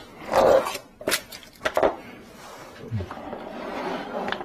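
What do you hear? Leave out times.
Handling noise from a flex-shaft drain-cleaning cable and its aluminium tool case.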